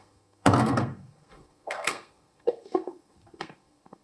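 Kitchen handling: a stainless saucepan and spoon clank once, loudest, with a short ring. Then come several sharp plastic clicks and knocks as the lid is pressed onto a countertop blender jug.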